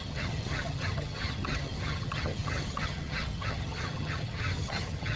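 A topwater musky lure being reeled across the lake surface, making a rhythmic quack-like plop about three times a second, over a steady low hum.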